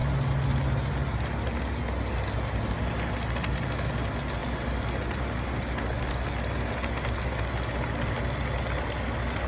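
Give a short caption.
1/16 scale remote-control M-113A2 model running, with a steady engine-like drone.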